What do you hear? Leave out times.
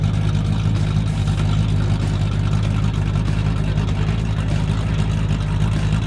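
A muscle car's engine running at a steady idle, loud and close, with an even low pitch and no revving.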